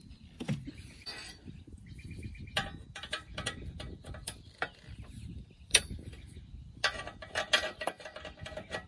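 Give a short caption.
Metal rails and brackets of an Alaskan-style chainsaw mill frame being handled and taken apart: irregular metal clinks and rattles.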